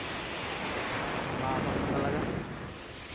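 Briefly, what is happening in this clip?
Surf washing over a rocky reef shelf, with wind buffeting the microphone.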